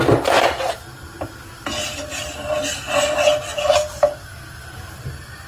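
Wooden spoon scraping and rubbing across the bottom of a granite-coated nonstick pan holding a little oil, in a run of strokes lasting about two seconds. A louder rasping scrape comes first, in the opening second.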